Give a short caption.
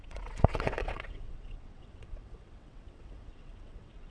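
Creek water splashing and sloshing around a camera dunked below the surface.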